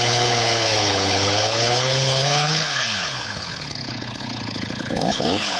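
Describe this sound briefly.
Freshly rebuilt Husqvarna 480 CD two-stroke chainsaw, with a new cylinder and piston, running at full throttle through logs. Its pitch dips and recovers over and over as the chain loads up in the wood.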